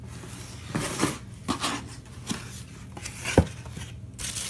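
Cardboard shoebox being handled and its lid opened: a series of short scrapes and knocks, the loudest a sharp knock about three and a half seconds in, then tissue paper rustling near the end.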